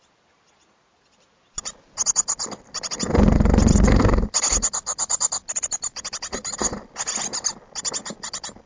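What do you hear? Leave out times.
Great tit nestlings in a nest box begging with a dense, high, raspy chatter through the box camera's microphone, starting after a quiet opening. Dull thumps from the chicks moving against the box come through.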